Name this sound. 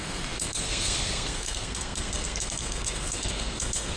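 computer keyboard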